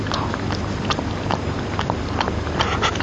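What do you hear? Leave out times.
Shih Tzu mother licking and nibbling her newborn puppy.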